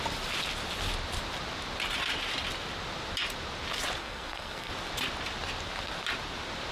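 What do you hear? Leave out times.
Metal clinking and clattering as a folding wire fire stand is handled and assembled: thin wire frame, wire grill net and a curved metal fire plate knocking together, with a canvas bag rustling.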